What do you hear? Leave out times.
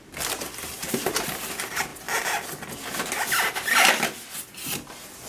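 Cardboard box being opened by hand: a run of scraping and rustling of cardboard flaps and packing rubbing together.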